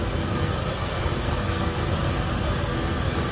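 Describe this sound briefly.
Steady fan-like mechanical hum with hiss and a few constant tones, unchanging throughout.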